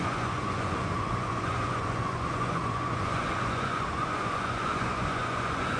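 Motorcycle riding at a steady speed: a steady low engine hum under road and wind noise, with a steady high whine over it.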